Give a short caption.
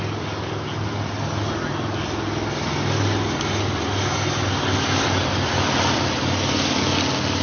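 Road traffic.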